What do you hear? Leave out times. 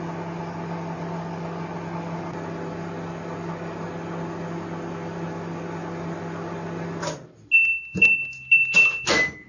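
Microwave oven in use: the door shuts with a thunk, keypad buttons beep several times.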